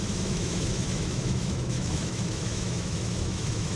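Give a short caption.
Steady engine and road noise inside a vehicle's cabin while driving in heavy rain, a low rumble under the hiss of rain and tyres on wet pavement.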